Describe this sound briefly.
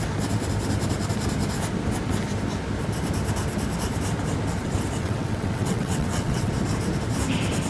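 Colored pencil scratching faintly on paper in quick, repeated strokes.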